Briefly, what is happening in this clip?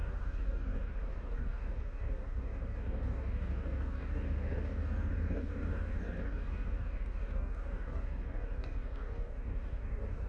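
Honda Africa Twin's 1084 cc parallel-twin engine running steadily as the motorcycle rides along, with a deep low rumble.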